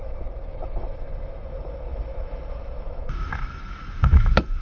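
Bajaj Boxer CT 100's small single-cylinder engine running under way, with a steady low rumble of wind on the camera. The sound changes abruptly about two-thirds of the way in, and near the end a brief heavy thump with a couple of sharp clicks stands out as the loudest moment.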